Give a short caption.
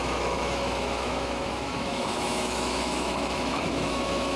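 Wheeled excavator's diesel engine running steadily.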